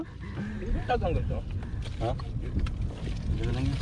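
Brief snatches of men's voices over a steady low rumble.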